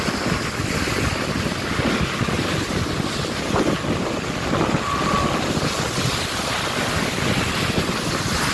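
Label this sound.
ocean waves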